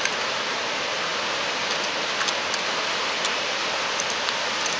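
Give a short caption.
Steady rush of falling water from a waterfall and the rapids below it, with scattered light clicks over it.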